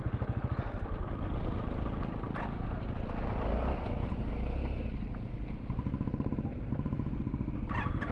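Royal Enfield Classic 350's single-cylinder engine thumping at low revs while riding up a rocky dirt trail. The beat is clear at first, smooths out in the middle and comes back strongly about five and a half seconds in.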